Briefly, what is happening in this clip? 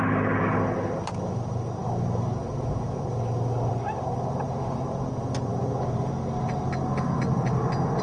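Two low, fast fly-bys of Unlimited-class piston-engine propeller racing aircraft. The engine note swells loud and drops steeply in pitch as each one passes.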